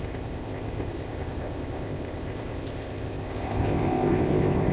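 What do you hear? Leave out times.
Diesel engine of a Mercedes-Benz Citaro city bus running at low revs.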